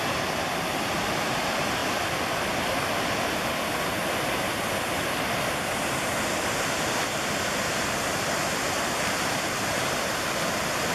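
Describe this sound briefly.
Waterfall: a steady, loud rush of whitewater pouring over a wide, stepped rock cascade.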